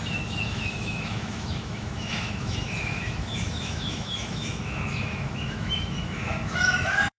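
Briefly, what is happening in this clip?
Outdoor ambience.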